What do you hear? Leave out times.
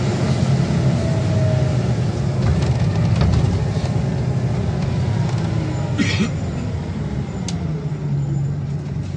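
Scania OmniLink city bus heard from inside the cabin while driving: a steady engine and drivetrain drone with a whine that rises and falls in pitch.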